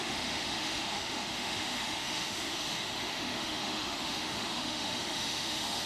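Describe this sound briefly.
Rescue helicopter's turbine engine and rotor running loud and steady, a high whine over a rushing noise that stays level throughout.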